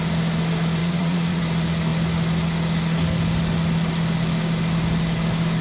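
Microwave oven switched on and running with its cover off: a steady hum over the even rush of its cooling fan.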